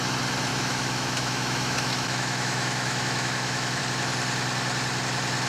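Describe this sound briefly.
Fire engine's engine idling, a steady low hum that holds without change.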